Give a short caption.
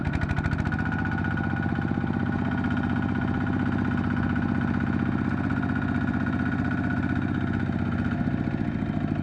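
Two-wheel walking tractor's single-cylinder diesel engine running with a fast, even chugging beat as it drives the trailer through a muddy rut.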